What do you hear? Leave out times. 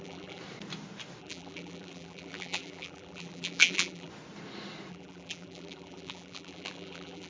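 Small sharp metal clicks and taps as a screwdriver works a screw on a Singer 66 sewing machine's feed-lift linkage and the loose steel linkage bar is lifted off.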